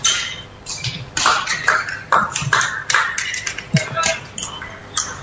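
A badminton rally: a quick run of sharp racket strikes on the shuttlecock mixed with court shoes squeaking and stamping on the floor.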